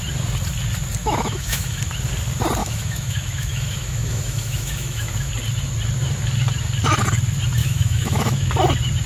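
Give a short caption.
A young macaque eating fruit close by.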